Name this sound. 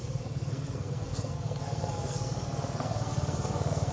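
motor vehicle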